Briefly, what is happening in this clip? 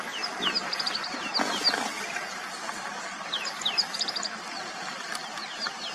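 Outdoor bushveld ambience: a steady background hiss with many short, high bird chirps throughout.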